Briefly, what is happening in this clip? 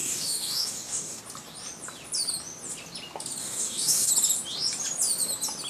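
Hummingbirds and bananaquits at nectar feeders: many short, high, downward-sweeping chirps and squeaks over a low whirr of wings.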